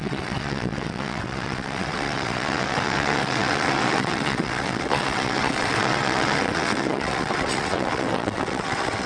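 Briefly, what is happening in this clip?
Two-car KiHa 11 diesel railcar train running slowly past at close range, its diesel engines and wheels on the rails making a steady din.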